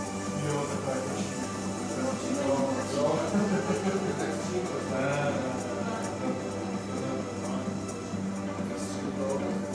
Český Krumlov, Tschechische Republik, Mario Bar, Linecká 64, 38101 Český Krumlov